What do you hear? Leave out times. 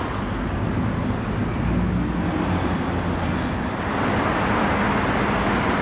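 Night-time city road traffic: a steady rumble of engines and tyres.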